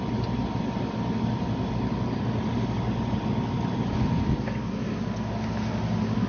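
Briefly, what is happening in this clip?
GE window air conditioner running, its fan blowing and motor giving a steady low hum with a thin, constant whine above it.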